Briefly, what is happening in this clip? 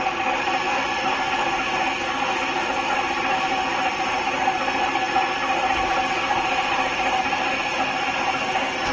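Motorized toy train's small electric motor and plastic gears whirring steadily.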